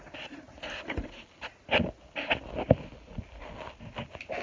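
Handling and rummaging noise: a phone rubbing and bumping against a hand and clothing, with irregular rustles and soft knocks.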